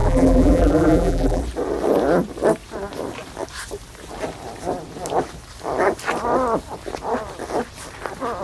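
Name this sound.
puppy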